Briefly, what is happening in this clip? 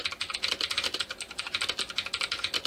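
Typing on a computer keyboard.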